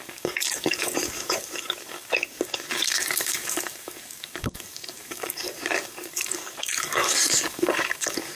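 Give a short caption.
Close-miked eating of sauced chicken wings: wet chewing and smacking in irregular clusters as meat is pulled off the bone.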